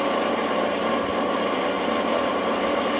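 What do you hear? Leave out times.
Small airbrush compressor from a nail-salon airbrush kit running steadily with a pitched hum.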